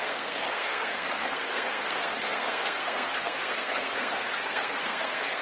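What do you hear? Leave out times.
Steady rain falling onto open water: a continuous even hiss of drops, with many small sharp drop ticks scattered through it.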